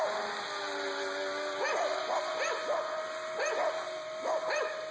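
A dog barking repeatedly in short barks, about one every half second to a second, over a steady high whine.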